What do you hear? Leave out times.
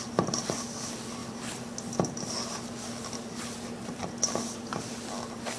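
Hands kneading a stiff flour dough in a stainless steel bowl: irregular soft knocks and squishes as the dough is pressed and pushed against the bowl. A steady low hum runs underneath.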